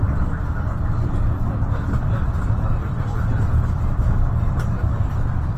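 MAN NL263 low-floor city bus driving along a road, heard inside the bus near the front: a steady low engine drone with road and tyre noise. There is a single short click about four and a half seconds in.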